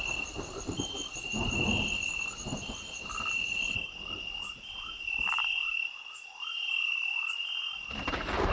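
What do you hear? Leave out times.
Thunderstorm at night.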